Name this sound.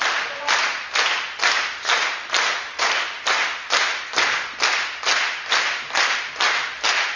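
crowd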